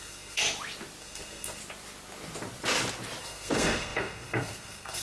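A few scattered knocks and bumps from people moving around furniture, the loudest just before three and a half seconds in.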